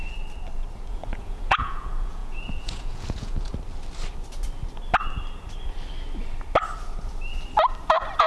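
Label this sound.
wild turkey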